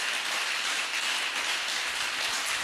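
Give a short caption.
Congregation applauding: a steady, dense patter of many hands clapping.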